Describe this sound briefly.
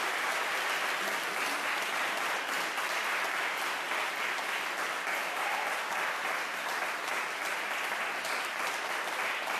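Church congregation applauding.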